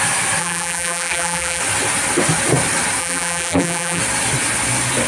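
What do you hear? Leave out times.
Chopped tomatoes, onion and green chillies sizzling in oil in a non-stick kadhai as a steel spatula stirs them.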